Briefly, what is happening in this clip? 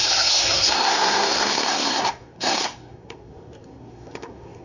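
Cordless DeWalt drill boring into a pine 2x4: two short trigger pulls.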